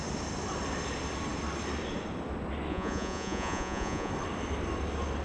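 EST building fire alarm sounding: a loud, steady, harsh alarm noise with high whining tones over it that drop out for about a second, around one and a half seconds in. It is a false alarm, set off by construction dust.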